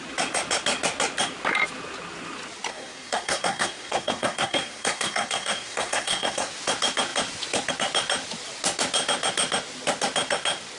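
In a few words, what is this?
anvil hammering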